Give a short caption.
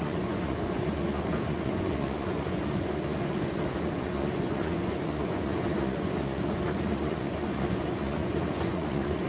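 Indesit IDC8T3 condenser tumble dryer running.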